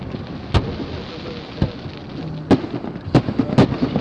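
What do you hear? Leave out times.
Aerial fireworks shells bursting.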